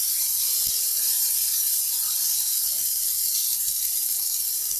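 Sake poured into a hot pan of seared fish fillets and clams, sizzling and bubbling steadily as the alcohol cooks off.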